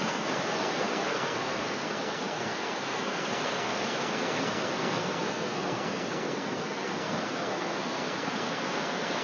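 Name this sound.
ocean surf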